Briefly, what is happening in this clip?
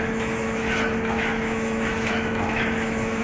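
Schlatter MG700 wire mesh welding machine running: a steady hum with irregular clatter and knocks from the wire handling.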